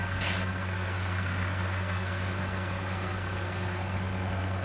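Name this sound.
construction machinery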